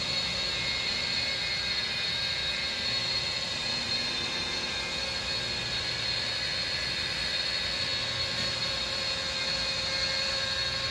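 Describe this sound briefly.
Electric rotary polisher buffing a truck's painted panel.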